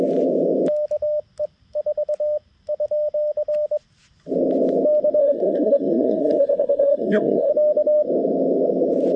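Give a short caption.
Morse code from a Xiegu G90 transceiver: a single tone near 600 Hz keyed on and off in dits and dahs. Some stretches are the transmit sidetone as the paddle key sends, with dead silence between the elements. Others are received CW heard over a bed of band hiss through the radio's narrow filter.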